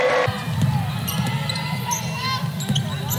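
Loud arena crowd noise that cuts off abruptly under half a second in, followed by quieter live court sound: a basketball being dribbled on hardwood and sneakers squeaking.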